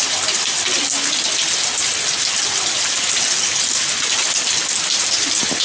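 Steady rain falling: a fine even hiss with many individual drops ticking sharply close by.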